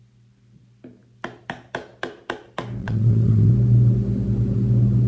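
Light quick taps of a small glitter shaker against a plastic water bottle as glitter is shaken in, about four taps a second. About three seconds in, a steady low hum starts suddenly and carries on, louder than the taps.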